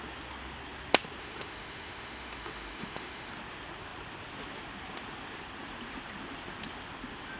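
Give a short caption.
Curry simmering and sizzling in a steel wok over a wood fire, with sharp clicks and taps.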